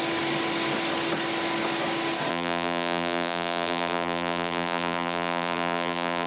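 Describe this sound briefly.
Shop vac running steadily with a whine, its hose sucking dust out of a furnace's blower compartment and off the blower wheel. The whine shifts in pitch a few times.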